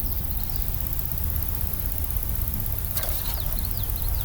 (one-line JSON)
{"title": "Grass Lake Sanctuary - Remote Sounds", "date": "2010-07-18 01:05:00", "description": "A remote part of the sanctuary, with tall plants and uneven footing. At the end of this recording, my cell phone ringtone is heard -- thats my friend Patty calling, to join me here on World Listening Day!", "latitude": "42.24", "longitude": "-84.07", "altitude": "300", "timezone": "America/Detroit"}